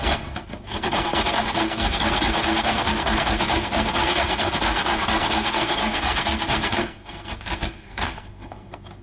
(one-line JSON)
{"title": "Poznan, Mateckiego street, kitchen - carrot grating", "date": "2012-08-26 20:10:00", "description": "grating carrots for a cake", "latitude": "52.46", "longitude": "16.90", "altitude": "97", "timezone": "Europe/Warsaw"}